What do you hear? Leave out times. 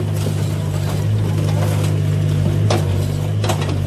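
Remote-control toy excavator's electric motors and plastic gearboxes whirring steadily as the boom and bucket move, with a few sharp clicks and knocks.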